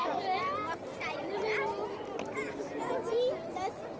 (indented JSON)
{
  "title": "Gent, België - Scouts playing",
  "date": "2019-02-16 16:20:00",
  "description": "Boy scouts playing on the wide main square of the town, a local market and Peruvian people selling rubbish.",
  "latitude": "51.06",
  "longitude": "3.73",
  "altitude": "9",
  "timezone": "Europe/Brussels"
}